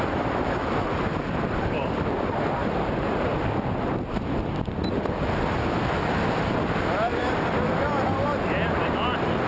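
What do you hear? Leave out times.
Wind rushing over the camera's microphone during parachute canopy flight: a steady, loud rush with a gusty low rumble.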